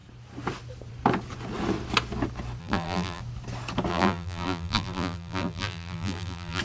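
L322 Range Rover's plastic fan shroud being worked into the clips and slots on the radiator: irregular clicks, knocks and scraping of plastic on plastic, over a steady low hum.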